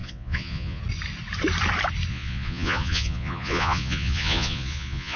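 Water splashing and sloshing in irregular bursts as macaques wade through a shallow pool, over a steady low hum.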